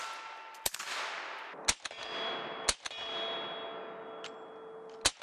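Six suppressed shots from a BCM 11.5-inch AR-15 fitted with a SureFire RC2 suppressor, fired at uneven intervals over about six seconds. Each shot is a sharp crack with a short echo, and several are followed by the lingering ring of struck steel targets. The shooter calls the suppressed rifle quiet.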